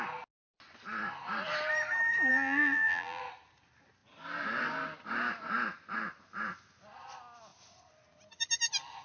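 Farm animals calling: runs of short, repeated calls about three a second, with a longer held call that drops sharply in pitch between two and three seconds in. A quick burst of sharp clicks, the loudest sound here, comes near the end.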